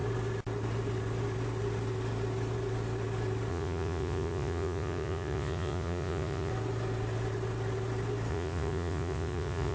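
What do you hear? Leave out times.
A farm tractor's diesel engine running steadily at road speed, heard from the driver's seat close to the upright exhaust stack.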